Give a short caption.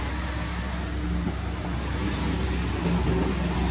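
Wide belt sanding machine for sheet metal running steadily as a metal sheet feeds through on its conveyor: a constant low hum under an even rushing noise.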